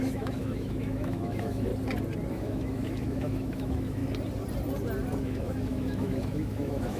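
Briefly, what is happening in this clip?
Hearse engine idling with a steady low hum, under the indistinct chatter of people standing nearby.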